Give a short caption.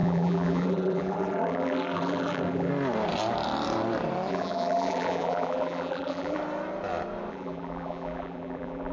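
Tuned BMW M3 F80's twin-turbo straight-six with a Milltek exhaust, accelerating hard through the gears. The pitch climbs steadily and drops back at each upshift, over several pulls.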